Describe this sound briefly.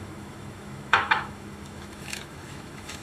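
Metal wire whisk clinking against a glass mixing bowl.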